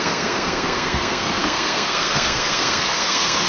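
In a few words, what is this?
waterfall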